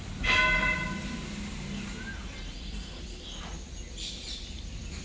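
Outdoor background noise with a steady low rumble. About half a second in there is a short pitched tone with several overtones, and later a couple of faint short chirps.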